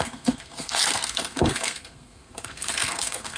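Paper rustling as a hardcover book is opened and its pages are turned in the hands, with a soft knock just before the middle.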